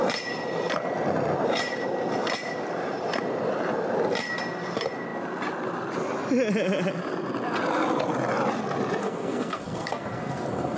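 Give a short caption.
Skateboard wheels rolling on pavement, with repeated sharp clacks of the board popping and landing.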